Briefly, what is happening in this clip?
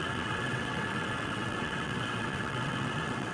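Steady hiss of oxygen flowing at 20 liters a minute through a plastic tube into a glass bowl, with a faint steady whine over it.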